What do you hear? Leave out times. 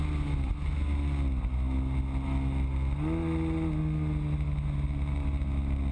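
Ducati Streetfighter's L-twin engine at race pace, heard from a camera on the bike: the revs climb and fall through gear changes and corners, with several sudden jumps in pitch. A steady low wind rumble on the microphone runs underneath.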